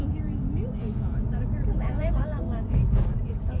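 Steady low road rumble inside a moving car's cabin, with voices talking and laughing over it.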